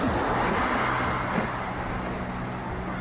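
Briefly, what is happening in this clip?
Road traffic noise: a vehicle goes by.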